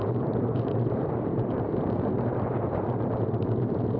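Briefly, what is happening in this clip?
Steady rush of wind and tyre noise from riding a road bicycle at speed, picked up as rumble on a bike-mounted action camera's microphone, with a low steady hum underneath.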